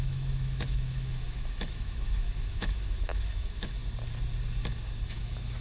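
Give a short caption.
Car cabin while driving slowly on a snow-covered road: a steady low engine hum and road rumble, the hum stepping up and down a little in pitch.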